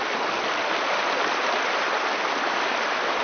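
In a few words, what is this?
creek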